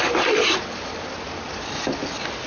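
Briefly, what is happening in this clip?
Shop-built long-based hand router plane cutting wood: quick, repeated scraping strokes as the blade takes fine shavings while the plane is worked back and forth.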